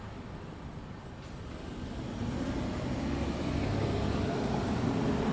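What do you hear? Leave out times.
Road traffic passing through an intersection.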